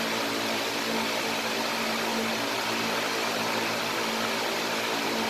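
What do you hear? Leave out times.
A steady mechanical hum with an even hiss of moving air, like an electric fan or air-handling unit running; one low tone holds level with no change in speed.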